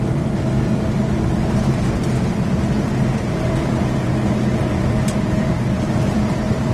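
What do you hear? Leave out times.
Truck engine running steadily at highway cruising speed, with a steady hum and road noise, heard from inside the cab.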